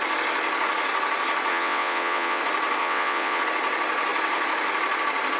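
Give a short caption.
Steady engine noise with a constant whine, heard through the glass of a vehicle cab.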